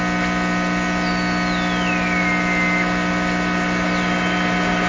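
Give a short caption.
PYE 39HC valve shortwave receiver's loudspeaker putting out a loud, steady buzzing mains hum instead of a station, coming on suddenly after a small click: the sign of a fault in the set.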